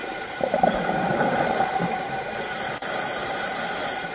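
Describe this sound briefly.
A scuba regulator breathing underwater in a slow cycle.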